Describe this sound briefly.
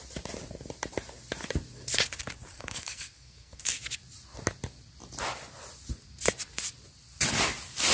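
Clear plastic parts bag and packing paper crinkling and rustling as they are handled during an unboxing. It starts as sparse light clicks and handling noises.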